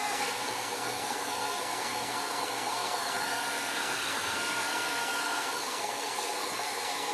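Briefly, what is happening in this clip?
Unix UN-A1610 ion hair dryer running: a steady rush of air with a thin fan whine.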